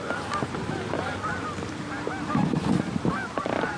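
A flock of Canada geese honking: many short, repeated calls overlapping, growing louder about two and a half seconds in.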